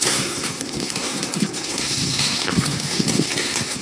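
Bicycle riding over a rough, potholed gravel road: tyres crunching on loose stones, with irregular rattles and knocks as the bike jolts over the broken surface.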